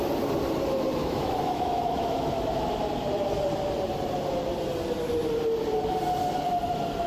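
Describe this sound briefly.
A Keisei 3700 series electric train pulls into an underground station with a loud, steady running rumble of wheels on rail.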